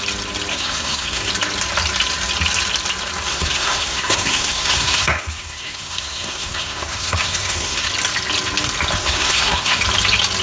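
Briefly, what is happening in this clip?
Pieces of Asian sea bass (barramundi) sizzling and crackling in hot oil as they pan-fry, while they are turned with chopsticks and a wooden spatula.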